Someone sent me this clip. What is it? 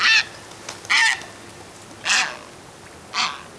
Soundscapes > Nature
08-18-25 Focus was on a heron at its nest. The heron is a very shy bird and I wanted to record it, but guess what – it stayed quietly on the nest and only once flew off to defecate (or however that would be correctly put in English), and that was the only time it vocalized. I recorded that too...
Haapsalu, Heron, Promenaadi